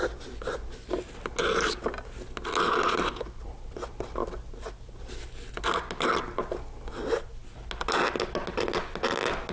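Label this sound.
blade scraping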